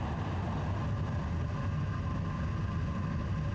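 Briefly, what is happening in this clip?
Air blower of a homemade drum blast furnace running steadily.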